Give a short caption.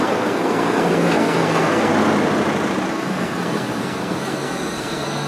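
City street ambience.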